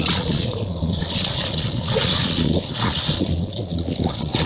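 Water trickling and splashing off a fine-mesh net as it is lifted out of shallow water and dragged up the bank, with scattered small splashes and a steady low rumble of wind on the microphone.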